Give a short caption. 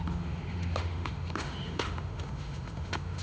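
Tennis ball struck by rackets and bouncing on a hard court during a rally.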